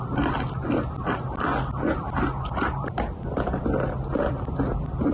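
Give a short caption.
Biting and chewing a block of chalk coated in a brown paste, close to the microphone.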